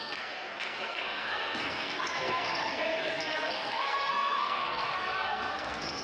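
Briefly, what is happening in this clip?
Indoor basketball game: the ball bouncing on the court amid players' and spectators' voices, with short high squeaks or calls throughout.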